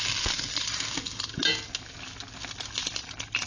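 Water boiling hard in a stainless pot of noodles on a 12-volt DC hotplate: a hissing, bubbling sound that starts suddenly just after the start and slowly fades. Two sharp metallic clinks come about a half and one and a half seconds in.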